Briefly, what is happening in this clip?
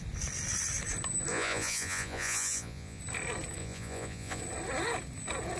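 Electric motor and gear drive of an RC scale crawler whining in irregular bursts that rise and fall in pitch as it is throttled up a muddy, rocky slope.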